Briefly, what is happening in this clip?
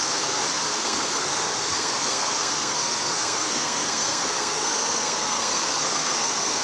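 Steady, even outdoor hiss.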